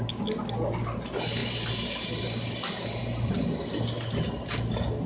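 Compressed air hissing for about two seconds, starting about one and a half seconds in, from a Korail Line 1 resistance-controlled electric train. Under it a low hum pulses on and off, with scattered clicks.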